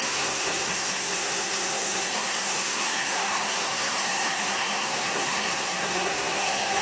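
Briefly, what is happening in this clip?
Large circular sawmill blade running and cutting a log as the carriage feeds it through, a loud steady rasp.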